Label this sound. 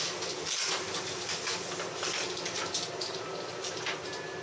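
vinyl film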